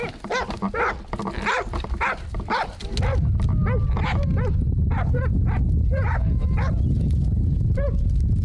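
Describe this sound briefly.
Hog dogs barking and yelping in quick, overlapping barks as they catch and hold a wild hog.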